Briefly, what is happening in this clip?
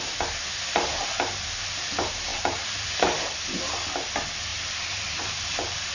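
Shredded vegetables sizzling in a wok while a spatula stirs and tosses them, knocking and scraping against the pan at irregular intervals.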